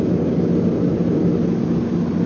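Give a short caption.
Air-conditioning unit running: a steady mechanical hum with a constant low drone and fan noise, unchanging throughout.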